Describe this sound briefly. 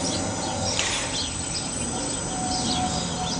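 Birds chirping in many short calls over a faint steady hum from a multirotor drone hovering in the distance, with a low outdoor rumble underneath.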